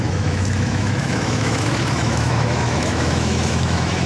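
Steady street traffic noise, with a motor vehicle engine running close by.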